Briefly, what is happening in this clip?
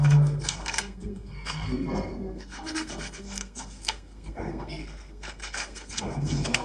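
Kitchen knife scraping and slicing through dragon fruit skin as it is peeled, a faint run of short, irregular scrapes.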